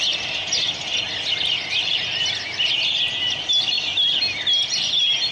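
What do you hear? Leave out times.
Many small birds chirping and twittering together in a dense, continuous chorus.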